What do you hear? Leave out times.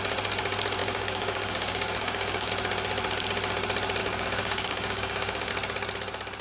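Film projector running.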